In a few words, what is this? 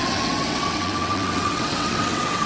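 siren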